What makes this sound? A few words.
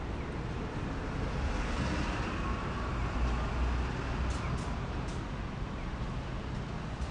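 traffic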